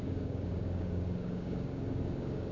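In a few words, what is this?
airplane engine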